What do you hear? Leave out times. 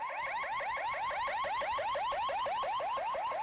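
Ambulance siren in its fast yelp mode.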